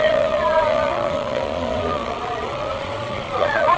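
A high-pitched voice holding long, wavering notes that glide up and down, with no clear words. Near the end it breaks into shorter rising and falling calls.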